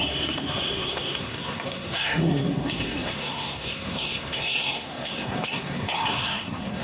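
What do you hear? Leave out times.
Chicken fried rice sizzling in a large iron wok over a gas burner, with a metal ladle scraping and clanking against the pan as it is stir-fried.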